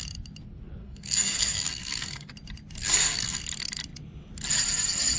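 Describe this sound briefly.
Spinning reel's gears whirring as the handle is cranked in spells with short pauses, reeling in a hooked permit.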